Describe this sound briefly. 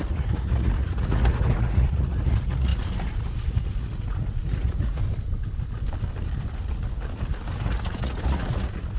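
Wind buffeting the microphone of a mountain bike's onboard camera as a heavy, continuous low rumble, with irregular knocks and rattles from the bike jolting over a rough dirt trail.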